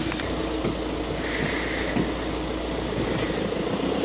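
A vehicle engine idling steadily, with a couple of sharp knocks: one right at the start and one about two seconds in.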